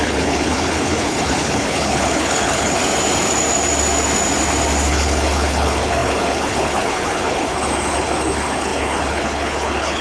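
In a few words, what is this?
train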